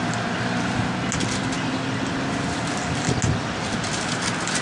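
Steady road-traffic noise from passing cars, with two short sharp clicks.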